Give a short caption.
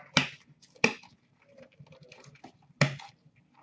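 A trading-card box being opened by hand and clear hard-plastic card cases taken out and set down on a glass countertop: scattered clicks, taps and rustles.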